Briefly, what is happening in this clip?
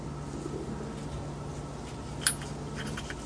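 Metal hand tools clinking as a pulley holder tool is fitted to the pinion yoke: a few sharp metallic clinks.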